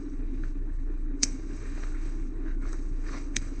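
Small nail clippers snipping a puppy's toenails: a few sharp clicks, one about one and a half seconds in and two near the end, over a steady low hum.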